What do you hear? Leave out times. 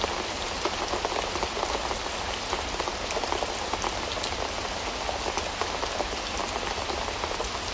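Steady rain falling, an even wash of noise dotted with many small drop ticks that never lets up.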